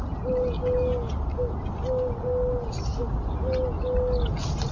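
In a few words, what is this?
bird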